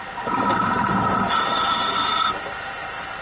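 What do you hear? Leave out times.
Scuba regulator breathing underwater.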